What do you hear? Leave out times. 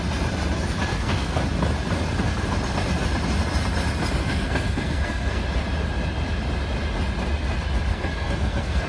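Freight train wagons rolling past close by: a steady, loud rumble of wheels on rail with rapid clickety-clack over the rail joints.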